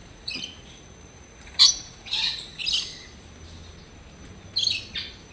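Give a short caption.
Rainbow lorikeets calling: many short, high-pitched squawks and chirps in irregular bunches, some overlapping, over a faint steady high tone.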